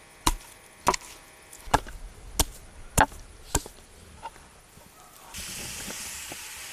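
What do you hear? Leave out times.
Knife chopping on a wooden cutting board.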